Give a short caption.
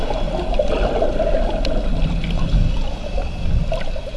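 Underwater sound picked up by a camera in its waterproof housing: muffled sloshing and gurgling of water with a low rumble and scattered knocks.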